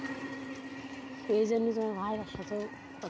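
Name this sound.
voice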